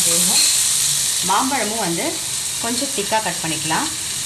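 Okra pieces sizzling as they fry in oil in a stainless steel pan, stirred with a spatula; the sizzle drops in level about two seconds in. A pitched, voice-like sound rises and falls in the background.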